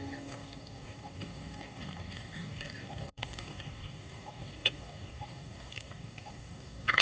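Liquid poured from a small bowl into a bowl of dressing, then lime juice squeezed by hand and dribbling into it. A short splashy burst comes about six and a half seconds in.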